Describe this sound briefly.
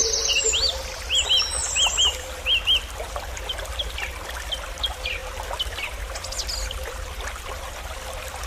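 Birds chirping: short high chirps and trills come in clusters over a faint steady hiss.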